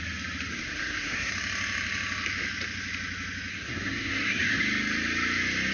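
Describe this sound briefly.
ATV engine running as it is ridden along a trail, its revs rising and falling.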